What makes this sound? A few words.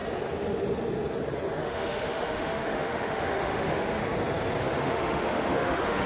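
noise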